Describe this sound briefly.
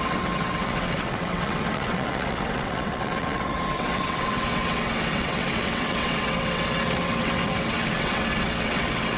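Spinning grinding wheel running with steel ground against it, a steady grinding hiss over a low motor hum.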